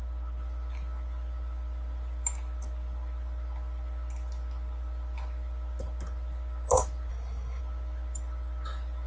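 Clicks of a computer mouse working the CAD program: a few faint clicks, and one sharp, loud click about seven seconds in, over a steady low electrical hum.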